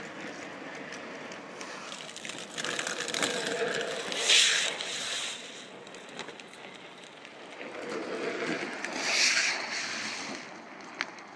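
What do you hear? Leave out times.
Drift trike's hard plastic rear wheels sliding and scraping on asphalt.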